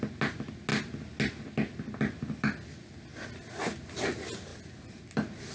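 A small product box and its packaging being handled and pried open: a quick run of sharp clicks and crackles for about three seconds, then softer rustling, then two more clicks near the end.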